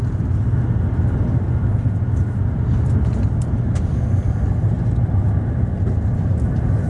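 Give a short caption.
Steady running noise of a Eurostar high-speed train at speed, heard inside the passenger carriage: a deep, even rumble with a few faint clicks.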